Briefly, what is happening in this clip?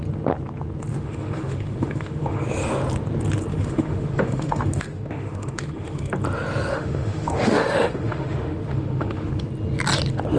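Eating sounds: fingers squishing and mixing rice with mashed bhorta and dal on a plate, and mouthfuls being chewed, with sharp wet clicks and smacks scattered throughout.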